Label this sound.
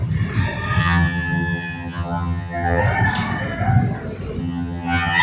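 rooster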